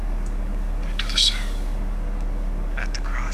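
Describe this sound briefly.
A few short whispered phrases over a steady low hum.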